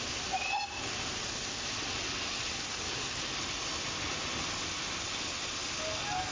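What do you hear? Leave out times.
Steam locomotive starting a train: a steady loud hiss of steam.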